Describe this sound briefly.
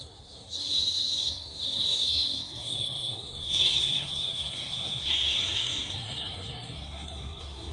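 Air hissing out of a bicycle tyre through its valve as the valve core is unscrewed.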